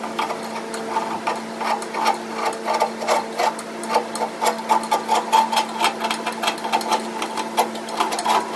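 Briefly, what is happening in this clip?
Hand tools cutting into the spiral grooves of a mahogany barley-twist blank.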